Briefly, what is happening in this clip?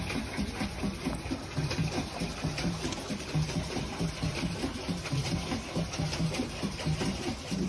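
Pedal boat being pedalled.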